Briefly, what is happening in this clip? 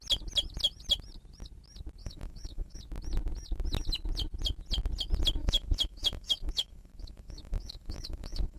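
Booted eagle chick begging while being fed.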